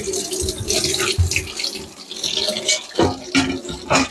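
A tap running into a sink as dishes are washed, with several sharp knocks and clatters.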